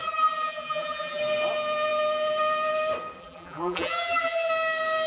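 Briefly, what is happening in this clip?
Motorized ram adjustment of a 110-ton Niagara OBI press running in two runs.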